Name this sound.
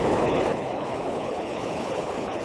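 ocean waves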